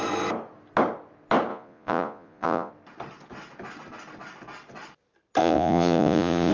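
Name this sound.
hammer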